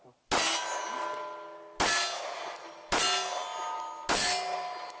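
Five 9mm handgun shots fired about a second and a quarter apart, each followed by the ring of a struck steel target, several tones at once that fade away before the next shot: the sound of steel-plate hits.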